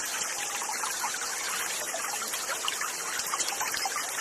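Steady trickling of a small forest stream, an even hiss that does not change.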